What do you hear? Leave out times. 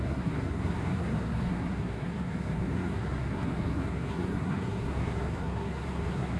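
A motor vehicle's engine running steadily with a low hum, heard from aboard the vehicle, under a steady haze of road and wind noise.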